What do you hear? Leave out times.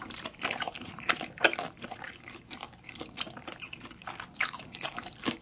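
A person chewing a mouthful of dumpling close to the microphone: wet, juicy smacking with many small clicks.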